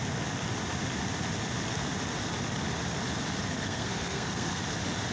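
Fast brown floodwater rushing down a swollen stream: a steady, even rush of water.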